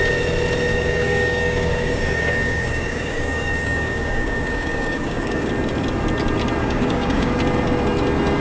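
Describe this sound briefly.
Potato harvesting machinery and tractor engines running steadily, a low engine rumble with a held high whine over it.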